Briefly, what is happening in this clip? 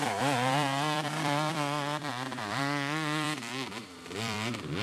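Dirt bike engine revving, its pitch rising and falling with the throttle.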